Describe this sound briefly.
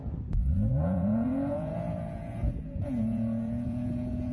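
Audi quattro cars' engines revving up and down again and again as they slide and spin on snow.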